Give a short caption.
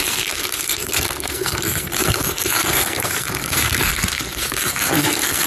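Plastic mailer and bubble wrap being torn open and handled: continuous crinkling and rustling with many small crackles.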